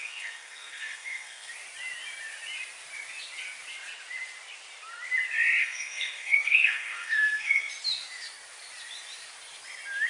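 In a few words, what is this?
bird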